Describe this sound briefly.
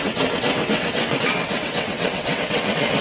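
Hand plasterboard saw cutting out a socket opening in plasterboard with quick back-and-forth strokes.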